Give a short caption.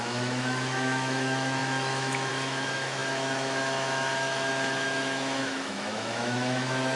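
An engine runs.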